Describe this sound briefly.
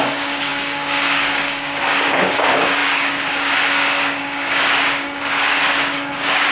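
Furbulous Box automatic litter box running its Smart Clean cycle: the motor hums steadily as it turns the drum. Litter shifts and slides inside.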